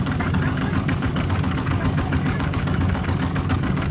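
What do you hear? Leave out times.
A two-wheel walking tractor's single-cylinder diesel engine running steadily, with a rapid, even knock from its firing, while the tractor and its trailer are stuck in mud.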